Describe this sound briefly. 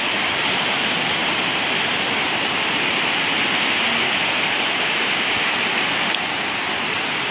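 Low surf breaking and washing up onto a sandy beach: a steady rush of waves.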